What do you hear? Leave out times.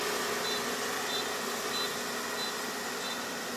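Rice combine harvester running as it cuts flattened rice, its engine and cutting and threshing machinery making a dense, steady mechanical noise that swells, fades and swells again as it moves.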